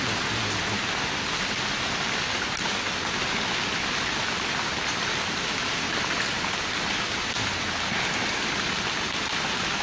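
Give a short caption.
Light rain: a steady hiss with scattered sharp drop ticks.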